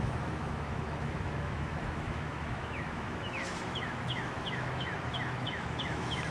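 A steady low rumble. From about two and a half seconds in, a bird sings a quick series of short notes, each sliding downward, about three a second, ending just before the end.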